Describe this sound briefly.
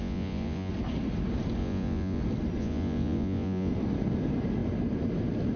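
Jet airliner cabin noise while rolling along the runway.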